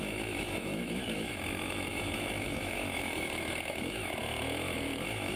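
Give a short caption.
KTM 300 EXC Sixdays two-stroke enduro engine under way, its revs rising and falling over and over as the throttle is worked.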